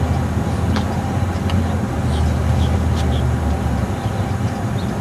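Steady low outdoor rumble that eases off about four seconds in, with a few faint clicks and short high chirps of small birds, more of them near the end.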